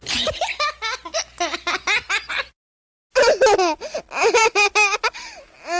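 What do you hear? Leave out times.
Babies laughing in a string of short clips spliced one after another: bursts of giggles and belly laughs, one with a squeal that falls in pitch. Each clip has a different recording quality, and they change abruptly.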